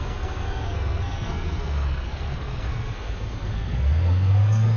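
Low vehicle engine rumble that swells louder about three and a half seconds in.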